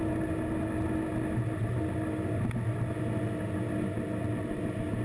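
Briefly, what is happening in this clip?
Touring motorcycle's engine running at a steady cruise, with wind and road rumble at the rider's position.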